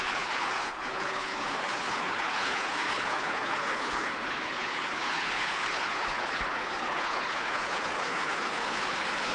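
Steady, even background hiss of ambient noise, with no distinct events.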